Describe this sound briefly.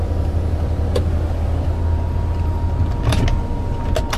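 Inside a Hyundai car's cabin.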